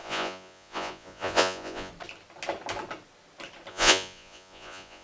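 Metal lever door handle on a locked door being yanked up and down, the latch clacking and the door rattling in its frame in a quick irregular run, with the loudest bang about three and a half seconds in.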